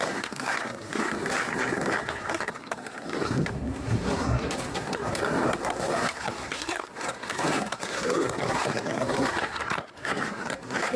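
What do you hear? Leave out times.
Skateboard wheels rolling on rough asphalt, broken by repeated sharp clacks of the board: pops, landings, and the deck slapping the pavement.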